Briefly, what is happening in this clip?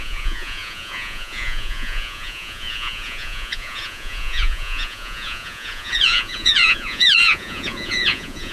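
Seabirds calling on a nesting colony.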